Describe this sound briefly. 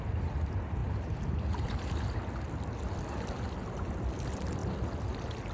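Small waves lapping and washing over plants at the water's edge, with a steady low rumble of wind on the microphone.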